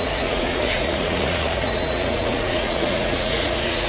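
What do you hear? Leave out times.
A smoke alarm beeping over and over in a high tone, set off by the mist of air-conditioner cleaning solution, over the hiss of a spray wand washing the indoor unit's coil.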